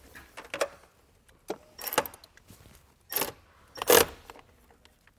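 Cordless ratchet running in a few short bursts as it drives down a ground bolt over a ring terminal, with small clicks and metal-on-metal rattles of the wire and terminal being handled in between.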